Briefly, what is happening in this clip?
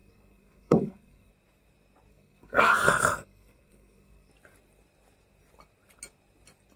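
A drinker gulps down a glass of whisky.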